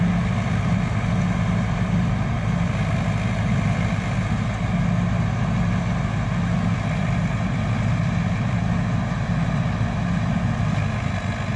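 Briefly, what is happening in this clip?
Balkar combine harvester on a Preet tractor running steadily as it works through paddy: a continuous low engine drone with the hum of the harvesting machinery.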